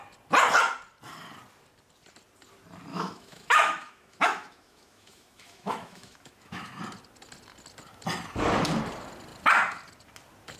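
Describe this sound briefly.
Shih Tzu puppies barking and growling at each other while play-fighting.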